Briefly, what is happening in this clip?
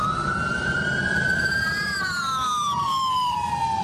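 Several police sirens wailing together, slightly out of step.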